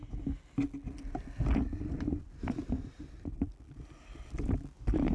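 Handling noise right on a phone's microphone: cloth rubbing and rustling as the phone is moved about, with several sharp knocks. The loudest knocks come about one and a half seconds in, a little past four and a half seconds in, and near the end.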